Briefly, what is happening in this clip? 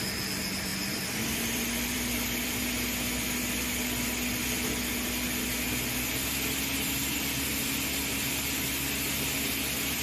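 Ninja countertop blender running, puréeing chopped onion, bell peppers and red chilies with a little broth.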